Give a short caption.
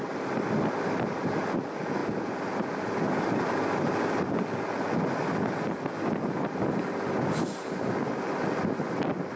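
MB-trac 1100 turbo tractor under way, heard from inside the cab: a steady diesel drone with dense rattling and clattering of the cab over it.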